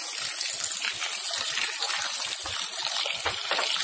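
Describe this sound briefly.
Raw chicken pieces being washed in a bowl at a steel kitchen sink.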